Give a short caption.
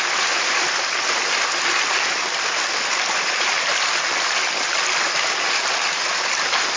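Water rushing and hissing in the jet wake behind a Sea-Doo GTX personal watercraft cruising at low speed.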